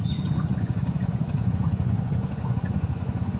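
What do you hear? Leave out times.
Small boat engine running steadily at low speed, a fast, even low-pitched drone.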